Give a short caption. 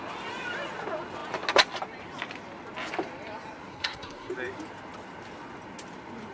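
Airliner cabin noise in flight.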